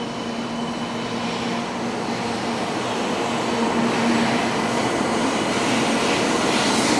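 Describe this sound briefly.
Shinkansen bullet train running along the platform track past the listener: a rushing of wheels and air with a faint whine.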